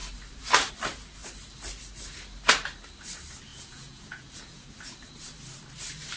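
A whiteboard being wiped by hand: a series of short rubbing swipes, with a few sharper strokes about half a second in and again about two and a half seconds in.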